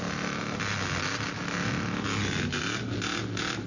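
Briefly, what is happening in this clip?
Ford modular V8 revved hard and held on the rev limiter, the limiter cutting in rapidly over and over; the revs drop away and climb back up a few times.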